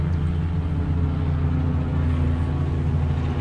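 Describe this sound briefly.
Steady low mechanical hum, like an engine running at constant speed, holding one pitch throughout.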